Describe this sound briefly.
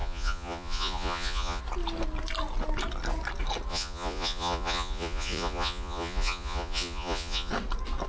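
Close-miked eating of whole soy-marinated shrimp: many sharp, wet clicks of biting, crunching shell and chewing throughout.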